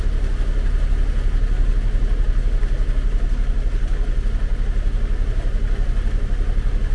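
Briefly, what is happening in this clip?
Steady, loud low rumble of a motor vehicle's engine running, with no clear changes or separate events.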